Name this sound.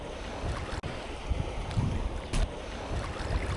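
wind and surf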